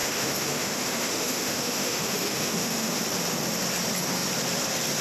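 A steady hiss with no distinct events.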